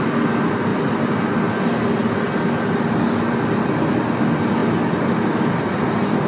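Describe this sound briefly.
Steady rolling and running noise of a Chemnitz Citybahn tram passing close by and pulling into the stop.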